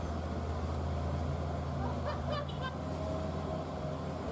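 Mercedes-Benz Axor dump truck's diesel engine running steadily in a low drone as it pulls away up the slope, with other road traffic around it.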